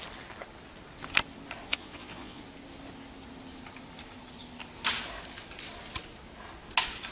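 Scattered sharp cracks and snaps of wood, four or five in all, as a brown bear caught by a leg in a wire snare wrenches at the young tree the snare is tied to, trying to break it and get free. A small bird chirps briefly in between.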